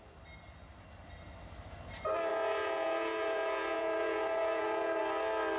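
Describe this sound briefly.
A diesel freight train's locomotives rumble past with a few clicks from the wheels.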